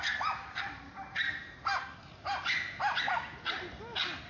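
A dog barking in a rapid, irregular string of about a dozen short, high-pitched barks, excited by a remote-control car it is chasing.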